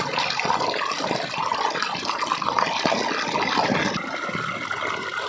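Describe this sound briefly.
Water gushing steadily from the outlet of a black plastic irrigation pipe and splashing into a muddy pool.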